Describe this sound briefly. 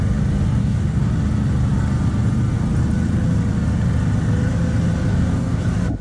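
The 1000 cc engine of a CF Moto X10 ATV running steadily under throttle on a rough trail.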